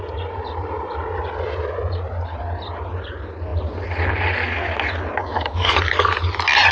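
Baitcasting reel being cranked, with a faint regular ticking. About two-thirds of the way in, louder scraping and clicking noises build up and are strongest near the end.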